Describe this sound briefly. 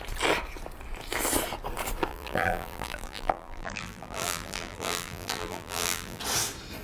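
Close-miked eating sounds: chewing and biting into food, with short clicks of chopsticks against bowls.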